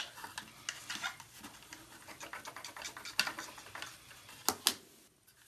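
A bone folder rubbing and scraping against 110-pound cardstock inside a small box, pressing down a freshly glued seam, with a few light clicks of the tool against the card near the end.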